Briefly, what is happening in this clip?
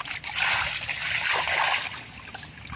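Shallow muddy water splashing and sloshing in irregular bursts as bare feet wade and hands and a plastic basket stir through it.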